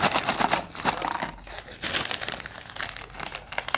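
Crinkling of a plastic potato chip bag as it is handled, with chips tipped out onto a tray. A dense run of crackles, loudest in the first second, thinning out toward the end.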